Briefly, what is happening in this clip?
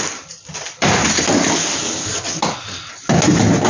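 Footsteps and rustling of someone walking through a cluttered room, with heavy breathing and a few sudden knocks.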